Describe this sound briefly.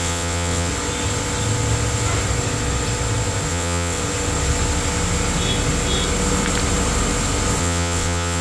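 A steady mechanical drone of running machinery with several held tones throughout.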